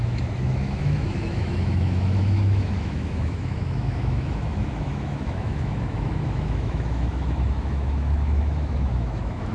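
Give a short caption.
Town road traffic.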